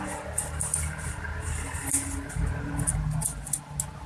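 Small, sharp clicks and ticks of a mobile phone's circuit board and metal scissors being handled, scattered irregularly, the loudest about two seconds in.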